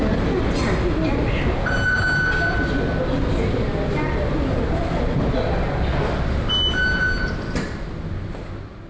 in the Xindian District Office Station Hall, Zoom H4n+ Soundman OKM II
Xindian District, 捷運新店區公所站(北新), 28 June